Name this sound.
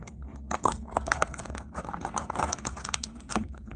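card pack wrapper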